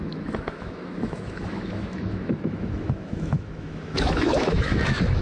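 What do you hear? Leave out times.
Kayak paddling: the blades dip and splash with each stroke, water drips off the paddle and laps against the plastic hull, with small knocks of the paddle shaft.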